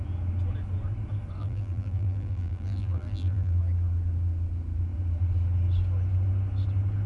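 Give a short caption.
Low, continuous drone of a Ford F-150 pickup on the move, heard from inside the cab, growing stronger and easing off several times.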